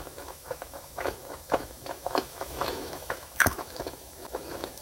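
A person chewing a soft cream-filled streusel bread with a chewy rice-cake centre, close to the microphone: faint, scattered mouth clicks and smacks, the strongest about three and a half seconds in.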